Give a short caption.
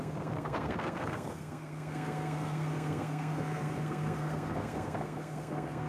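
Motorboat engine running steadily at speed, a constant droning hum, with wind buffeting the microphone and water rushing past the hull.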